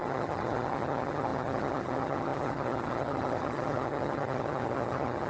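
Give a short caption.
Diesel locomotive engine idling steadily close by, a constant low hum.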